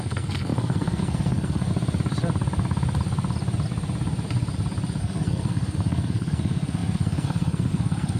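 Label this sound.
motor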